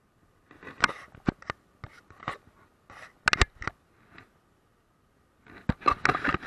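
Irregular rattling clicks and scrapes in three bursts, about half a second in, near the middle and near the end, from a mountain bike and its mounted camera jolting along a paved road.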